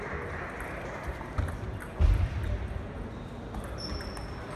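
Table tennis ball clicking lightly between points over the steady murmur of a sports hall, with one heavy dull thump about halfway through and a short high squeak near the end.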